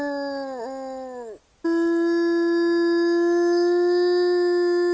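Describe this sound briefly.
Grey wolf howling alone.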